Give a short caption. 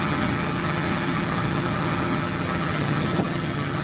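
Motor vehicle travelling across a bridge, heard from aboard: a steady engine hum under road and wind noise.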